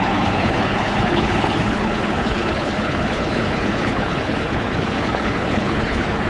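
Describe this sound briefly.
A tram running along its street rails past the listener, heard within steady city traffic noise.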